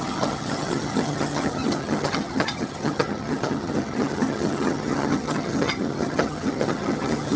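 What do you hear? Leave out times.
Steam train hauled by Southern Railway S15 class 4-6-0 locomotive No. 847 running steadily along the line, the locomotive working and the wheels clattering over the rail joints.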